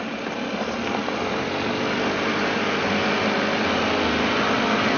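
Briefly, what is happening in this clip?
Honda Zoomer 50cc scooter's single-cylinder four-stroke engine running while riding, mixed with steady wind and road noise.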